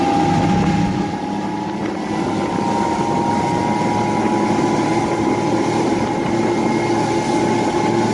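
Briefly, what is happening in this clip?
Twin Honda 225 four-stroke V6 outboard motors pushing a power catamaran at cruising speed.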